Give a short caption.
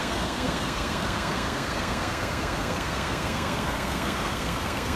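Steady roar of a waterfall and whitewater rapids.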